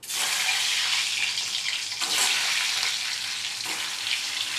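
Boiled eggs hitting hot mustard oil in a steel kadai: a sudden loud sizzle of deep-frying bursts up about a quarter second in and keeps going, flaring again as more eggs go into the oil.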